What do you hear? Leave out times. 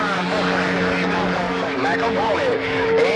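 CB radio receiver tuned to 27.285 MHz on the 11-metre band, with several distant stations talking over each other, garbled and hard to make out, under static and steady whistle tones.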